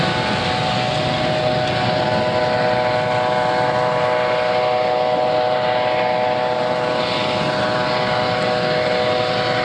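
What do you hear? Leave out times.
Helicopter hovering: a steady engine whine with several held tones over rotor noise.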